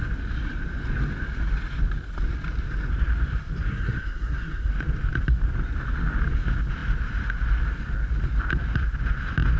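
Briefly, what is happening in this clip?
Wind buffeting a helmet-mounted action camera's microphone.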